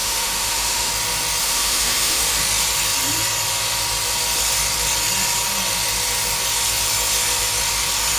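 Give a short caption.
Sheep-shearing handpiece running steadily with a high-pitched drill-like whine as it cuts through the fleece.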